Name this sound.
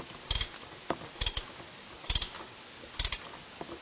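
metallic clicks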